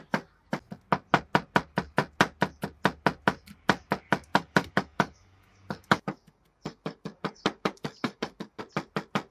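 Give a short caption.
Kitchen knife chopping on a wooden cutting board.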